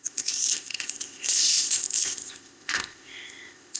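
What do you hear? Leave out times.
Shell being cracked and picked off a hard-boiled egg by hand: irregular small crackles and scratches in clusters, with short pauses between.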